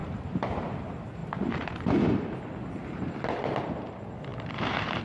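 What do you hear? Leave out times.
Fireworks going off: about five sharp bangs.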